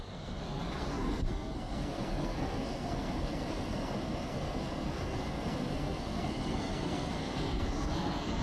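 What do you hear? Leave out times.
Steady rush of water from a small waterfall pouring over rock ledges into a pool, with wind on the microphone and a few short knocks.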